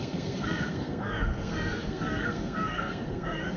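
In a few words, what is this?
bird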